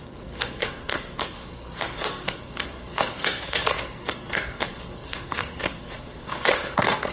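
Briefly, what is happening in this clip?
A deck of tarot cards being shuffled by hand, the cards giving quick, irregular runs of clicks and taps.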